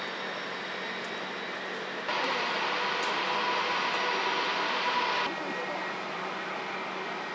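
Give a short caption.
Jet airliner engines running at taxi power.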